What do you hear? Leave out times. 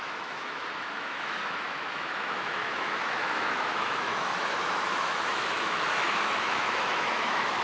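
Airbus A300-600 freighter's twin jet engines heard from a distance.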